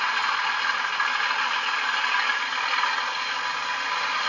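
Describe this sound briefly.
Model-railway DCC sound decoder (LokSound v5 Class 37 sound) playing a Class 37 diesel engine through the model's small speaker.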